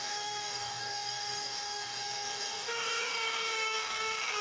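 Electric drill driving a long bit through a guadua bamboo culm, a steady whine. It spins up at the start and jumps to a higher, slightly louder pitch a little under three seconds in.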